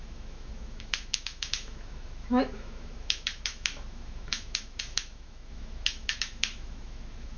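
Essence Stay Natural concealer pen's click mechanism being pressed repeatedly to prime it on first use, four rapid bursts of four or five sharp clicks each. The product has not yet come through to the tip.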